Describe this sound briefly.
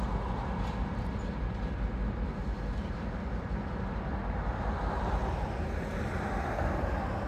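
Diesel switching locomotives running at low speed as they pull away, a steady low rumble, with road vehicles swelling and fading past several times.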